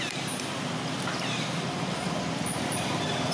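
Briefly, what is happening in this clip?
Short, high falling chirps repeating over steady outdoor background noise, with a few sharp clicks.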